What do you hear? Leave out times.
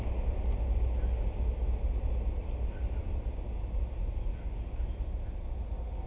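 The last cars of a freight train, covered hoppers and boxcars, rolling past close by: loud steel wheels on rail with a deep rumble.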